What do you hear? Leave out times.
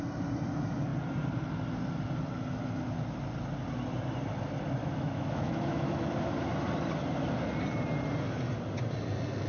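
Claas tractor's diesel engine running steadily under heavy load while pulling a reversible plough through the soil.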